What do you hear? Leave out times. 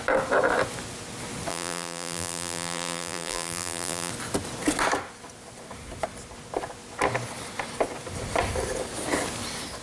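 A Can-Am Spyder RT's plastic dashboard being worked loose by hand, its wiring connectors unplugged: scattered clicks, knocks and rubbing of plastic parts.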